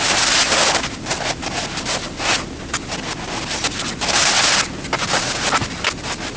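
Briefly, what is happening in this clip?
Paintbrush swishing as primer is brushed onto a textured wall, with scattered sharp clicks and knocks from handling the brush, paint cup and ladder.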